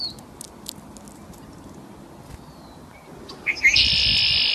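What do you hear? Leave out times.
Small songbird calls, fitting a black-capped chickadee.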